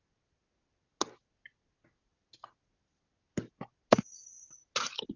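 A scattered series of small clicks and knocks picked up by an open microphone on a video call, the loudest about four seconds in, followed by a brief high, thin tone lasting about half a second.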